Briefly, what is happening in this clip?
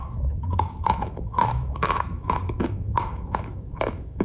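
Close-miked biting and chewing of white chalk lumps: a rapid run of dry, crisp crunches.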